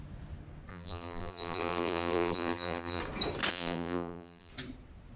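Spring-roller pull-down projector screen retracting: a rattling, rushing whir with a rapid run of high squeaks for about two and a half seconds, ending in a loud clunk as the screen snaps up into its case.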